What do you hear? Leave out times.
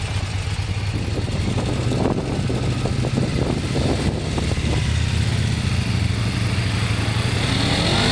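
Suzuki GW250 parallel-twin motorcycle engine running under way, heard from a helmet camera along with heavy wind noise.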